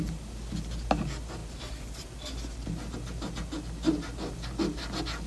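Pencil scratching on paper in many short, irregular strokes while sketching, over a low steady hum.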